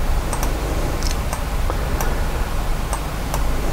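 Computer mouse clicking: a scattering of single, irregularly spaced clicks over a faint steady low hum.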